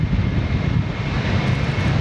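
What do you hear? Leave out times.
Airbus A300 freighter's twin turbofan engines running at takeoff power on the takeoff roll.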